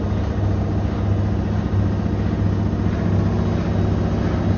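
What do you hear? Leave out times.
Front-loading washing machine in its wash cycle.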